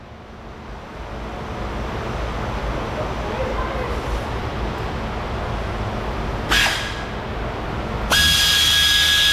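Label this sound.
air tool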